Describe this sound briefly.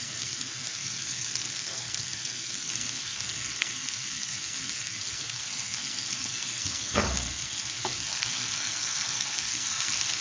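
Mixed vegetables sizzling steadily as they fry in a nonstick pan.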